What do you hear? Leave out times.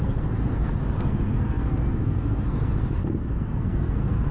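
Onboard sound of a Yamaha NMAX scooter ridden through city traffic: steady engine and road noise with surrounding cars and trucks.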